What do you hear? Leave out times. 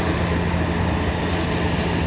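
A steady engine drone with a constant low hum and even noise over it, holding one speed without revving.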